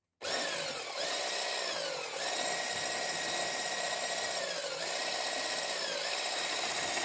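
Electric stick blender with a wire whisk attachment switched on a little under half a second in, whisking thick cake batter. Its motor whine drops in pitch and picks back up several times as it works.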